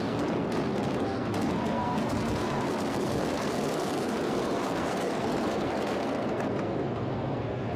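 Fireworks display: a loud, continuous barrage of bangs and crackling shells.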